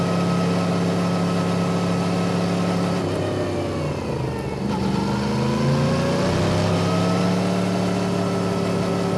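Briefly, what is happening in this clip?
Yamaha MT-10's crossplane inline-four engine running under way, its pitch rising and falling slowly with the throttle.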